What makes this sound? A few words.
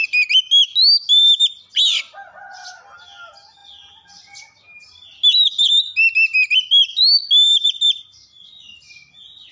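magpie-robin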